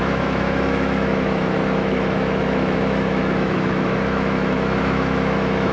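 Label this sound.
small engine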